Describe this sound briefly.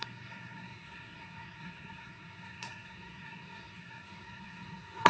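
Clicks and a knock from the wooden case of a mechanical mantel clock.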